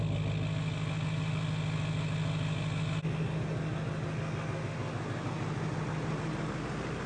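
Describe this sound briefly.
Duramax turbodiesel V8 engine in several spliced clips that change abruptly from one to the next.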